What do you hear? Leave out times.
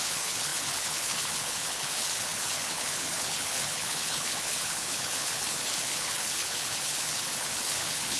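Steady rain falling: an even, dense hiss of rain with faint scattered drop ticks, holding level with no let-up.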